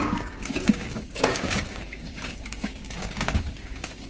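Irregular rustling and light slapping of a mesh fishing net as hands sort a pile of netted tilapia in it, with a few sharper knocks, one about a third of half a second in and another near the end.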